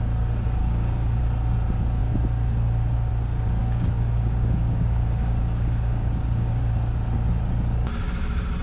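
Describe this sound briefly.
A small sailboat's petrol motor running steadily under way.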